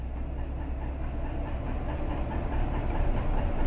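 Inside a city bus on the move: steady engine rumble and road noise, growing gradually louder.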